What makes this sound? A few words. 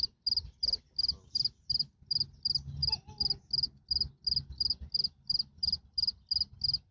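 cricket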